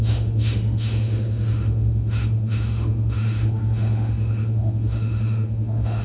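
Karve aluminium double-edge safety razor with a Perma-Sharp blade scraping through several days' head stubble under thick lather, in short strokes about two or three a second, over a steady low hum.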